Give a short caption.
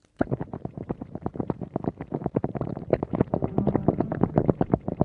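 Large wok of fish-paste strips boiling hard: a dense, irregular bubbling and popping.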